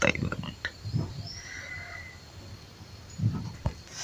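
A person's voice in a few short, low murmurs or grunts: one at the start, one about a second in and one near the end.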